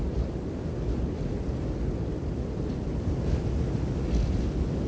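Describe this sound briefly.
Fast, muddy floodwater rushing.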